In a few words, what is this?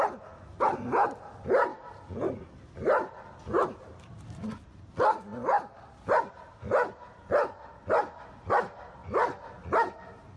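dog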